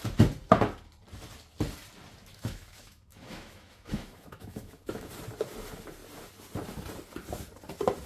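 Household items and their packaging being handled: irregular light knocks and clicks with short rustles, the sharpest knocks about half a second in.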